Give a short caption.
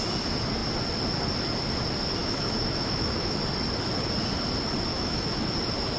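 Cicadas in tropical rainforest giving a continuous high-pitched screech with no breaks, in two steady pitches, one higher than the other. Wind rumbles on the microphone underneath.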